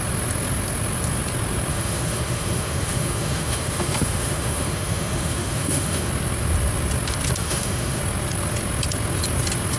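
Steady low room rumble with a faint high hiss, and a few light scattered clicks and taps from sticker sheets and paper being handled on a planner.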